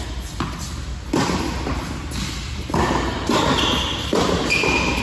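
Tennis balls struck by rackets and bouncing on an indoor hard court during a rally, echoing in the hall. Sharp pops about a second in and again near four seconds, with softer hits and bounces between. A couple of short high shoe squeaks on the court come in the second half.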